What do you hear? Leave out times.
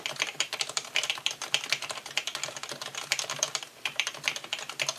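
Rapid typing on a PFU Happy Hacking Keyboard Professional 2, whose Topre electrostatic capacitive switches give a dense patter of keystrokes.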